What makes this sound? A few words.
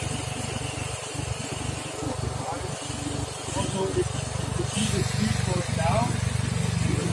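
engine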